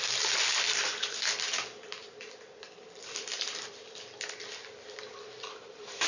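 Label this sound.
packaging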